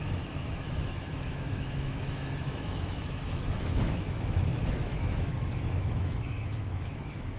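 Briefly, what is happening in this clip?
Sports car engine accelerating hard.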